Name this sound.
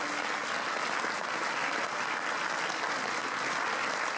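audience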